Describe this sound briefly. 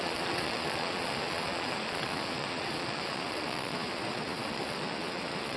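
Steady rush of a waterfall and stream cascading over rock slabs.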